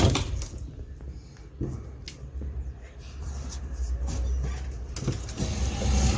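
Kitten eating dry kibble from a plastic bowl: scattered small crunches and clicks over a low rumble, with rustling at the start and again near the end.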